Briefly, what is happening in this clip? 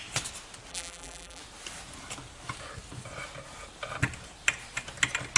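Scattered small plastic clicks and knocks as an Audi Q7 exterior mirror assembly is handled and its wiring harness is pulled out through the door frame.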